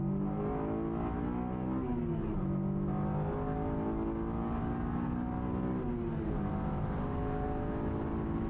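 2008 Honda S2000's 2.2-litre four-cylinder engine with an aFe Takeda intake, heard from inside the cabin accelerating hard. Its pitch climbs and drops sharply at an upshift about one and a half seconds in, climbs again, and drops at a second upshift about six seconds in, then rises slowly.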